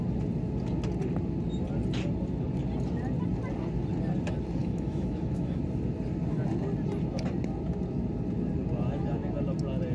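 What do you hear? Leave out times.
Steady rumble of a jet airliner's engines and cabin air as heard inside the cabin while the plane taxis.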